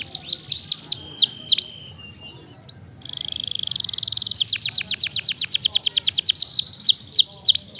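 Domestic canary singing: fast trills of quick down-sweeping whistled notes. After a short pause about one and a half seconds in comes a held rolling trill, and then the rapid sweeping notes start again.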